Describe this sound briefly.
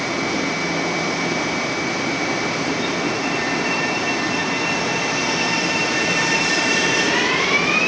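Bombardier M-7 electric multiple-unit train starting to pull out: a steady electrical hum.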